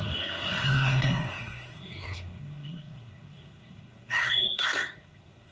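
A low, wordless murmur of a man's voice, then quiet room tone, with a couple of sharp clicks about five seconds in.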